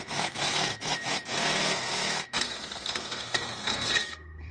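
Cordless drill boring out a hole in a metal carport base frame rail, the bit grinding through the metal in quick stuttering pulses, then cutting steadily with a thin squeal. It stops about four seconds in.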